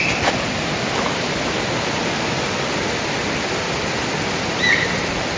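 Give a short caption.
Mountain stream rushing steadily, with five short, high whistled animal calls rising above it at irregular intervals; the animal is not identified.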